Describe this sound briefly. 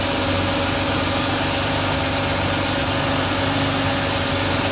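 2013 Jeep Grand Cherokee engine idling steadily, heard from behind the vehicle at the tailpipe.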